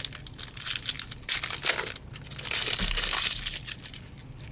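Trading cards being handled and sorted by hand: irregular rustling and snapping of card stock and wrappers, loudest about two seconds in and dying away near the end.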